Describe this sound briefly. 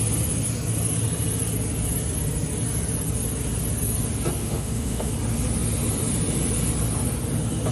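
Steady hiss of a water spray jet washing through a heavily fouled HVAC coil.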